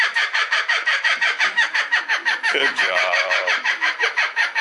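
Laughing kookaburra giving its laughing call: a long run of rapid, evenly repeated notes, about eight a second.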